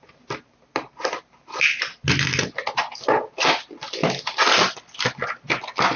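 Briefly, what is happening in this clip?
Hands opening a sealed trading-card box and its wrapped contents: irregular crinkling, tearing and handling of cardboard and plastic wrapping.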